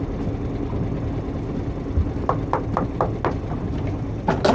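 Knocking on a cabin door: five quick, sharp knocks in about a second, over a low steady hum. A short clatter near the end.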